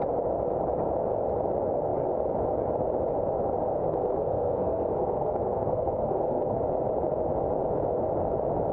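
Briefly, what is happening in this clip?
Steady rushing flight-deck noise inside a Boeing 747-400 cockpit in flight, the airflow over the nose and windows on the descent. It holds one even level throughout, with no voices.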